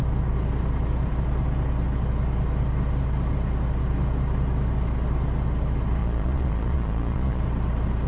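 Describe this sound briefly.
2002 Mitsubishi Fuso Aerostar KL-MP35JM city bus running, heard from on board.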